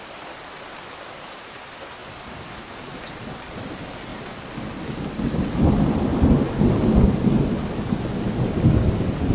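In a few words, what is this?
thunderstorm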